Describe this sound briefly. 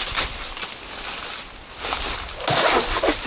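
Machete blows chopping into the soft, fibrous trunk of a banana plant.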